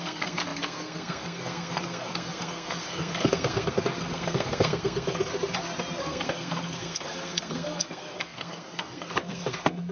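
A small machine running with a steady hum and dense, rapid ticking and clicking, busiest around the middle.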